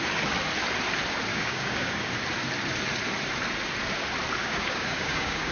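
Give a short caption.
Running water from garden fountains, splashing steadily.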